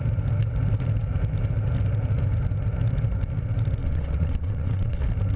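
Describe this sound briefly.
Steady low wind buffeting on a bike-mounted camera's microphone, mixed with the rumble of a road bike's tyres rolling over coarse chip-seal.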